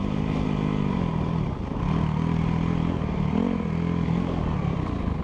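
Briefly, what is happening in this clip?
Enduro dirt bike engine under hard riding, its revs rising and falling again and again as the bike accelerates and backs off.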